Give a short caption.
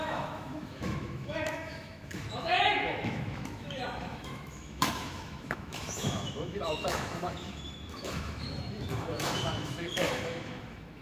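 Voices echoing in a large sports hall, with repeated sharp cracks of badminton rackets striking shuttlecocks and impacts on the wooden court.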